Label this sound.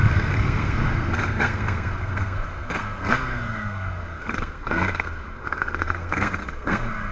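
dirt bike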